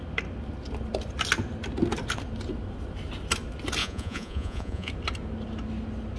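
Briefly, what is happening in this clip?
Hands handling plastic hoses and connectors in a car engine bay.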